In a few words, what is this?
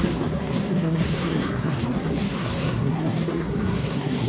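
baby breathing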